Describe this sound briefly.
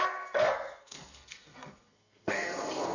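German Shepherd barking and whining in a run of short yelps and drawn-out, wavering cries.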